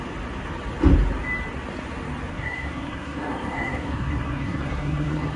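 Steady low background rumble with one dull thump about a second in and a low steady hum coming in near the end.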